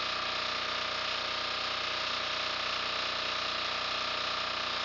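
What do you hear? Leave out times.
A 10 hp KOOP single-cylinder diesel engine running steadily, driving the log splitter's two-stage hydraulic pump, with the creak and crack of logs being split on the beam.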